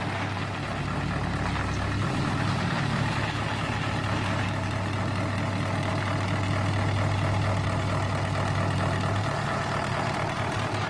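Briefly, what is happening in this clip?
Dodge Ram pickup's 6.7 Cummins diesel engine idling steadily.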